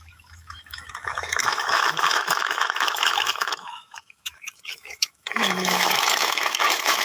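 Water splashing and pouring in two long spells, the first about one and a half seconds in and the second from about five and a half seconds in.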